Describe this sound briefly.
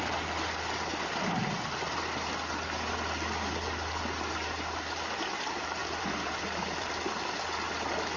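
Steady rush of flowing water in a polar bear's pool.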